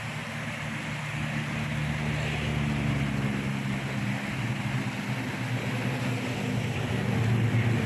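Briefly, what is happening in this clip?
Muddy canal water rushing over a concrete step into white foam, a steady hiss.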